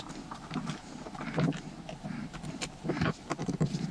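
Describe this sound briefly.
Small plastic parts being handled and fitted together by hand: scattered light clicks and taps.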